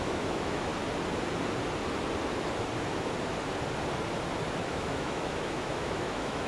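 Steady rush of a swollen, muddy river running high in flood.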